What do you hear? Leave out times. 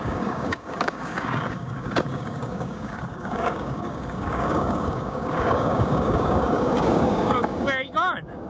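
Skateboard wheels rolling steadily over pavement, broken by several sharp clacks of the board hitting the ground.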